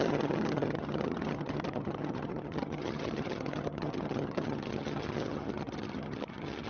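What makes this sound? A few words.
wind noise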